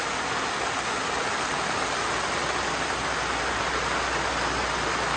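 Heavy rain falling: a steady, even hiss of a downpour, loud enough that speech has to compete with it.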